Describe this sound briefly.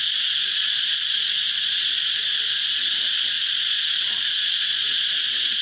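Steady, high-pitched insect chorus in forest trees, an unbroken shrill hiss.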